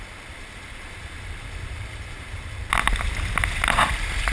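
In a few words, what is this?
stream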